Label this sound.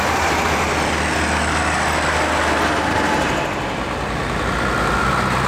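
tractor engine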